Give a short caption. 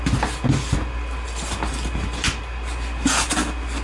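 Cardboard box being handled and opened by hand: scattered taps and knocks on the box.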